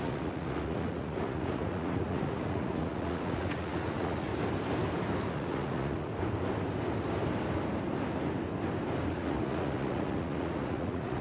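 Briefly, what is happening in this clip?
Steady rush of river water lapping against a rocky shore, mixed with wind on the microphone.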